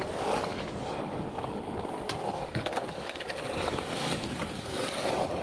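Skateboard wheels rolling over concrete, a steady rumble broken by several sharp clacks.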